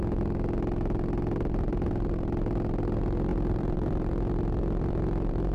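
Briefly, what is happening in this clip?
2003 Harley-Davidson Heritage Softail's V-twin engine running steadily at cruising speed, heard from the saddle together with the rush of wind.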